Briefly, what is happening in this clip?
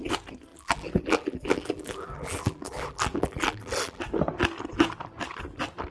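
Close-miked eating: wet chewing of noodles and crunching of green onion kimchi stalks, with many quick mouth clicks.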